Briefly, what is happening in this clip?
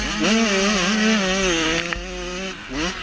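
Motocross bike engine heard close up from the rider's onboard camera.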